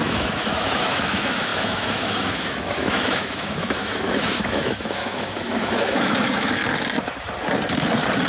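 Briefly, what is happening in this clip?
Jeep Wrangler with a homemade snow plow driving and pushing snow, the blade scraping along the driveway, in several bursts with short lulls between them.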